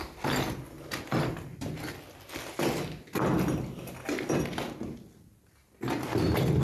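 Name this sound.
footsteps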